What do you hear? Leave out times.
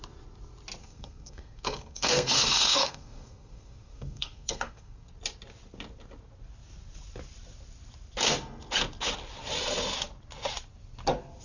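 Short runs of a cordless drill backing out the 3/8-inch bolts of a lawn tractor's mower-deck belt cover.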